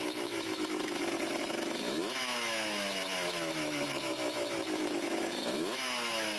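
Freshly rebuilt Yamaha Blaster ATV's two-stroke single-cylinder engine running through its first break-in heat cycle, near operating temperature. The throttle is varied rather than left at idle: engine speed rises quickly about two seconds in and again about five and a half seconds in, then sinks slowly each time.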